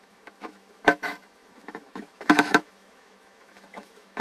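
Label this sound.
embroidery thread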